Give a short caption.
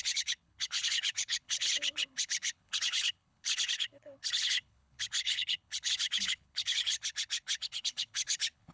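Young crested mynas (Martinez birds) giving harsh, raspy begging calls for food, in quick bursts one after another with only brief gaps.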